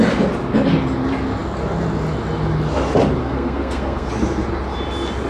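Steady room hum with a marker writing on a whiteboard: a few short taps and scrapes, the sharpest about halfway through.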